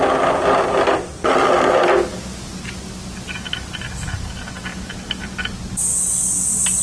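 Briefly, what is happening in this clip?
A steady, high-pitched insect chorus.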